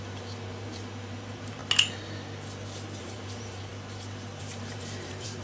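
Pastry brush dabbing beaten egg onto raw pasties on a parchment-lined baking tray: faint soft scratching and light ticks of the bristles on pastry and paper. One sharp click about one and a half seconds in, with a steady low hum under it all.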